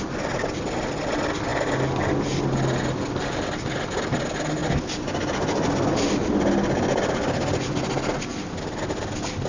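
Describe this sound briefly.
Coloured pencil scratching and rubbing on sketchbook paper while shading in a drawing.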